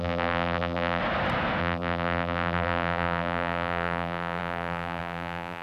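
Jet engines of a Boeing 747-8 freighter on the runway: a loud, steady jet roar with a faint whine that sinks slightly in pitch, fading gradually as the aircraft moves away.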